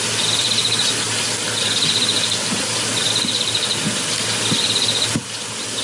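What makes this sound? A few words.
animal call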